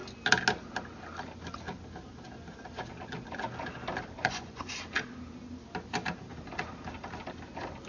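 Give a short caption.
Small, faint plastic clicks and taps, irregularly spaced, as a computer mouse's plastic shell and inner parts are handled and pressed together.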